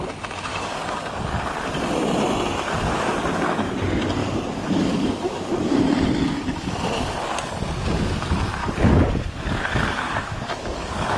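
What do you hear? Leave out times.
Wind rushing over the microphone of a moving skier.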